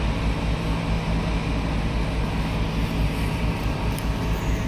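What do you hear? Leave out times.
Steady low mechanical hum and rumble.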